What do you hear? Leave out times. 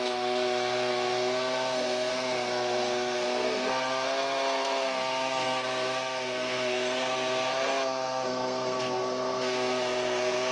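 Chainsaw engine running at a steady speed.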